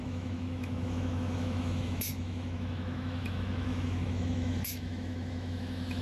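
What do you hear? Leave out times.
Volvo EC210B LC excavator's diesel engine and hydraulics running steadily under load with a deep hum while it digs and lifts a bucket of sand.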